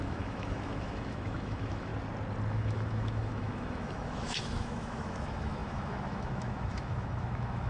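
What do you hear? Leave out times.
Boat moving on the water: a steady low drone with water noise.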